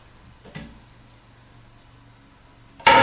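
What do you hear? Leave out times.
Handling noise as a phone camera is carried and moved about.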